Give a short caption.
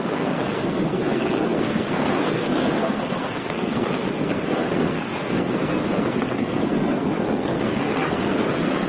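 Heavy rain pouring steadily onto a city street and pavement, a dense, even rush of water noise.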